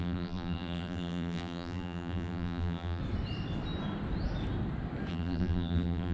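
Outdoor ambience: a steady low rumble with scattered short, high-pitched chirps and tones.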